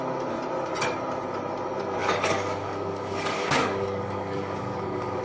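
Metal loaf pans clanking against the wire rack of a countertop toaster oven as the tray of batter-filled pans is slid in: a few sharp knocks, the loudest about three and a half seconds in.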